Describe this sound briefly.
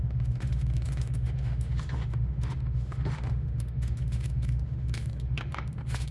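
Paper envelopes and plastic-wrapped stationery packs being handled, giving scattered rustles, crinkles and small taps over a steady low hum.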